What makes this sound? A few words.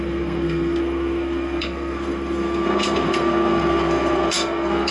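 tools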